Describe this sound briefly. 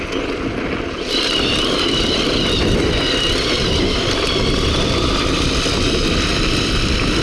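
Homemade electric bike ridden fast over a dirt motocross track: wind buffeting the microphone and the ride rattling over rough dirt, with an electric motor whine that wavers up and down in pitch and drops out for a few stretches.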